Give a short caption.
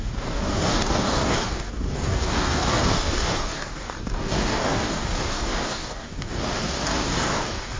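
Skis sliding and carving down a groomed snow piste, with wind rushing over the microphone.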